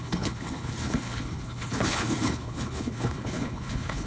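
Cardboard shoebox being worked out of a tight-fitting cardboard outer box: cardboard scraping and rustling with small handling clicks, and one sharp knock about two seconds in.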